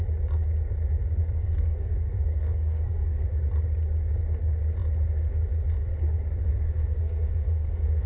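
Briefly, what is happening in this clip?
Steady low rumble of a moving bicycle ride: wind buffeting the microphone together with tyre and road noise. Light scattered clicks and rattles from the bike run through it.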